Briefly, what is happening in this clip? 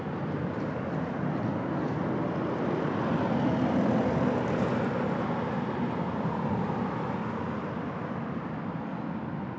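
Road traffic on a city street.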